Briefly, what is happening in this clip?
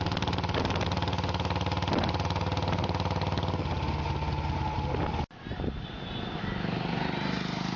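Royal Enfield motorcycle's single-cylinder engine running steadily on the move.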